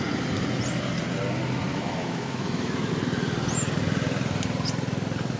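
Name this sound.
vehicle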